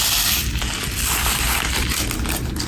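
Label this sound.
diamond drills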